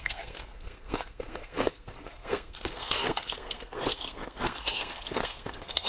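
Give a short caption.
Crushed ice being chewed close to the microphone: a fast, irregular run of crisp crunches and crackles as the grains are bitten and ground between the teeth.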